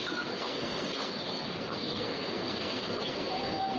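Birds chirping in short falling notes, several each second, over a steady high whine and a rustling hiss.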